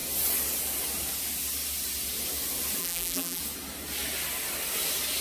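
Steady hiss with a constant low hum underneath: room background noise, with no distinct events.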